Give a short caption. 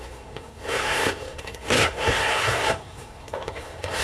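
Long cardboard box handled and opened: small taps and scuffs.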